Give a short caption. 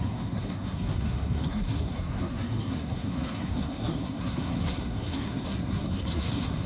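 Distant narrow-gauge steam locomotive working along the line, heard under a steady low rumble of wind on the microphone.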